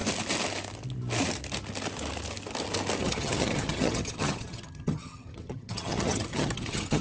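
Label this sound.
plastic bag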